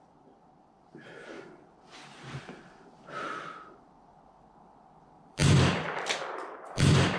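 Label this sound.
rifle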